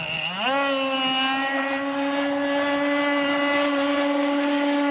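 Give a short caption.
Radio-controlled racing speedboat's engine running flat out at a high, steady pitch.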